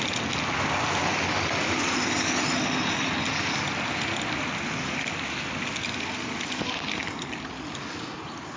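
Street traffic noise with a motor vehicle passing close by: a rushing sound that swells to its loudest about one and a half seconds in and then slowly fades.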